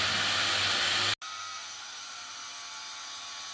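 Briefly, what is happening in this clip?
Angle grinder clamped in a lathe's tool post, grinding the face of a turning truck flywheel.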